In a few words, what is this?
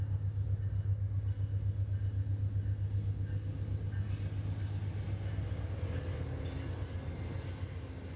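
passenger train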